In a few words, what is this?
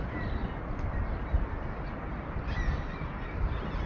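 birds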